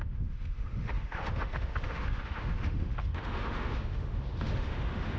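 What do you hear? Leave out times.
Mountain bike descending a rocky trail at speed: wind buffeting the mic and tyres rumbling and knocking over rock and gravel.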